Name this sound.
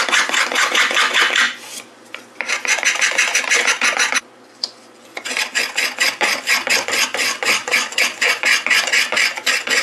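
wood scraper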